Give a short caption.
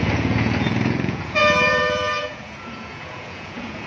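Busy road traffic.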